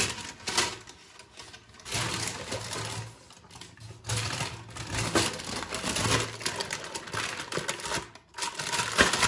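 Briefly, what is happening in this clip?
Baking paper crinkling and rustling as it is handled over pastry dough in a fluted metal tart pan, with many small clicks and taps.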